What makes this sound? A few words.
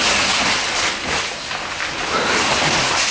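clothing rustle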